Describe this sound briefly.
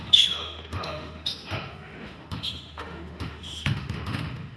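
A basketball dribbled on a hardwood gym floor, bouncing again and again in short sharp thumps, with voices in the background.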